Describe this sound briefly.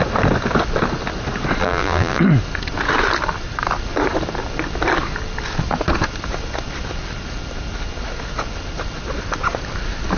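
Handling noises of fishing gear on a plastic kayak.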